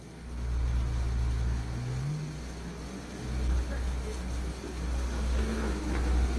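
Steady low rumble of wind and engine noise on the deck of the moving ferry Itsukushima, with a faint engine hum that rises slightly in pitch about two seconds in. It starts after a brief drop-out.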